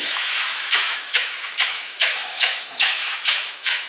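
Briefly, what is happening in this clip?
A woman kissing a bulldog over and over.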